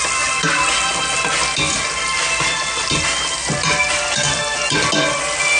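Chopped garlic sizzling in melted margarine in a stainless steel pot as it browns. A metal spoon stirs it, scraping and clinking against the pot about nine times.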